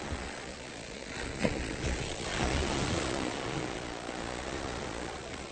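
Sea waves breaking and running up a sand beach as foaming surf, swelling about one and a half seconds in and then easing off.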